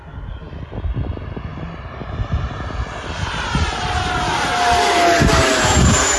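FMS BAE Hawk 80 mm electric ducted-fan model jet flying past overhead, its fan whine growing louder and sliding slightly down in pitch as it passes, loudest near the end. Two low thumps near the end.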